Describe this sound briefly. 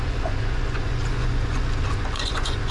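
Boat's inboard engine running steadily below deck, with watery sloshing and sharp knocks and clicks as the speed log paddlewheel transducer is pushed back into its through-hull fitting.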